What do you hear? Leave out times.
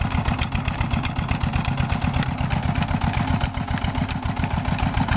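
Old stationary diesel engine running steadily with an even firing beat while it drives a tubewell water pump.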